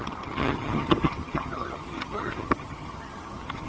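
Scattered sharp knocks and scuffs on rock, irregular and about half a dozen in all, over a steady hiss of surf and wind; a faint voice comes in briefly past the middle.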